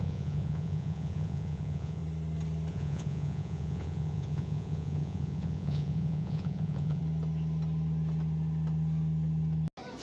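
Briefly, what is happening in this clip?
Miniature railway train running steadily along its track: a constant low engine drone from the locomotive, unchanging in pitch and level.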